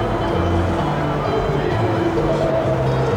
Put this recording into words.
Recorded on Zoom H4n + Rode NTG 1, 14.10. 2015 around midnight.